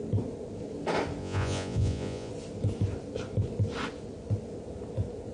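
Stylus writing on a tablet screen: a string of faint, irregular taps with a few short scratchy strokes.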